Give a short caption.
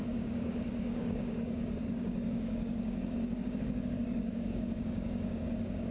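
Nissan Patrol 4x4's engine running steadily under load while driving through floodwater on a muddy track.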